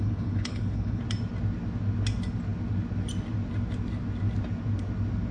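Light sharp clicks, about one a second, from the plastic front brake caliper cover and its perforated metal screen being handled after being unclipped from a Harley-Davidson touring caliper, over a steady low hum.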